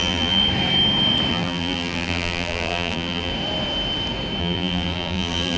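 Steady machine noise: a high whine held on one pitch over a low, even rumble.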